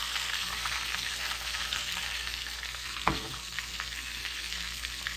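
Breaded chicken cutlets shallow-frying in hot oil in a skillet: a steady sizzle full of small crackles. A single light knock about three seconds in.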